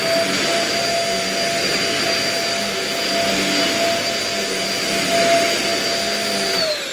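Dyson ball upright vacuum cleaner switched on and vacuuming carpet, its motor whine rising quickly to a steady high pitch. It is switched off about six seconds in, and the whine falls as the motor spins down.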